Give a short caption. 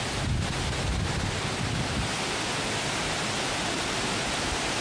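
Steady wind through forest leaves, a continuous hiss.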